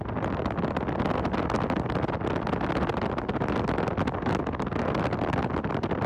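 A Shin-Keisei 80000-series electric train running past close by: a loud, steady rumble of wheels on the rails.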